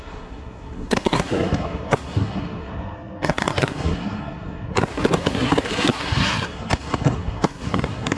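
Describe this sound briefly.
Aerial fireworks display: a rapid, unbroken string of shell launches, bangs and crackling bursts.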